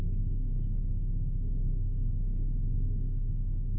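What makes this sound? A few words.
vehicle interior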